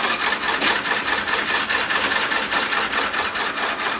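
A bicycle wheel spinning a small DC motor used as a generator, making a steady, rapid mechanical clatter and whirr as it lights the LEDs.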